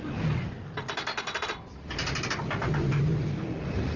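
Homemade galvalume slitting machine's gears and rollers rattling as it is worked: two quick runs of rapid metallic clicking, about a second in and again about two seconds in, over a low hum.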